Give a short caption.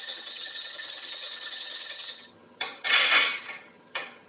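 Small square jeweler's file rasping metal in the square mounting hole of a Triumph Spitfire bumper overrider, enlarging the undersized hole so the bolt will fit.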